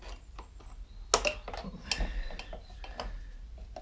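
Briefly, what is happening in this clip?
Pliers clicking and scraping against a Homelite chainsaw's handle as they work a small grommet loose: scattered small clicks and knocks.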